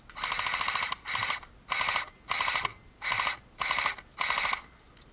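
JG G3 airsoft electric gun firing full-auto in about seven short bursts, its gearbox cycling with a fast, even rattle; the first burst lasts close to a second and the rest are shorter.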